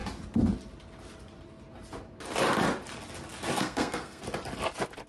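Packing paper and plastic wrap crinkling and rustling as parts are unwrapped from a foam-lined cardboard box. There is a thump about half a second in, and the loudest crinkling comes a little past halfway.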